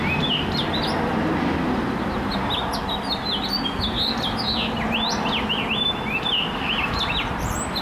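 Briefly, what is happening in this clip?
Male house finch singing: several long phrases of quick, warbled, sliding notes, a few ending in a higher rising note.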